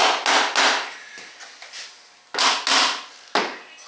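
Hammer striking a moulded part: four quick sharp taps in the first second, a pause, then a few more spaced taps from about two and a half seconds in, each with a brief ringing decay.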